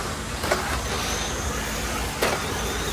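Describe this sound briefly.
1/10-scale electric RC rally cars running on a dry dirt track: a steady motor and tyre noise.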